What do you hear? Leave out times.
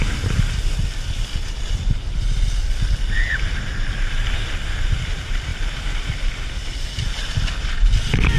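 Skis sliding and scraping over packed snow, a steady hiss with wind rumbling on the camera microphone.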